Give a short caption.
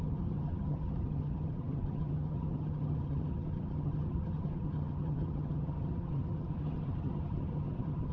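Steady road and engine rumble inside a car's cabin while driving along an open road, with a thin steady whine underneath.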